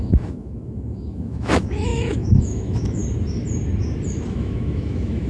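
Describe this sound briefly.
Ginger cat meowing a few short times while being stroked.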